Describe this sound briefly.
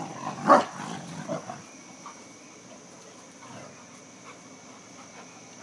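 Rottweiler barking in three short bouts, with a steady high chirring of insects underneath.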